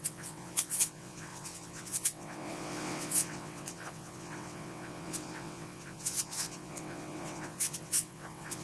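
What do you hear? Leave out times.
Irregular light metallic clicks and taps of brass clock parts being handled as the verge is worked in between the plates of an Ansonia 8-day strike movement.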